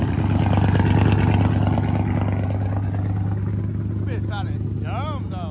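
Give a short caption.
Dodge Challenger Scat Pack's 392 Hemi V8 idling steadily.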